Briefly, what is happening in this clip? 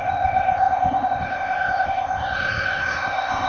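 A short rush of noise.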